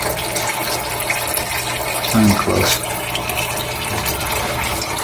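Fluid draining from the car in a thin, steady stream into a plastic drain pan, a faint trickle into the liquid already collected.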